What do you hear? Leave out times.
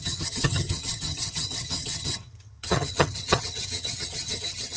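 Stiff bristle brush scrubbing the inside of a drain pipe stub in the wall, in rapid back-and-forth strokes.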